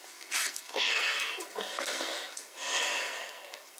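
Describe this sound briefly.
Handling noise: soft rustling of a quilt and a few sharp clicks as a hand reaches among the puppies and lifts one up, in several short stretches.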